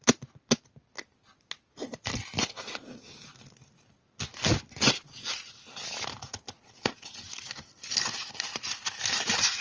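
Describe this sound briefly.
A roll of printed decorative masking tape unwound and handled by hand.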